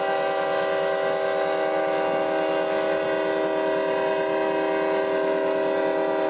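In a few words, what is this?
train horn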